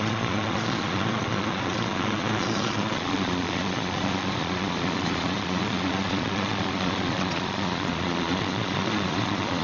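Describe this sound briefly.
Diesel engines of fire apparatus running steadily, with a constant low drone under a wash of noise.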